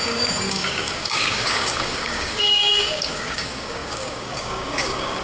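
Besan-battered chops of mutton liver and fat deep-frying in a karahi of hot oil: a steady bubbling sizzle with small crackles. About two and a half seconds in, a loud pitched toot of about half a second cuts across it.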